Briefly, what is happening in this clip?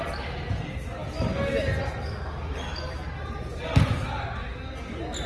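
Volleyball being struck and bouncing on a hardwood gym floor.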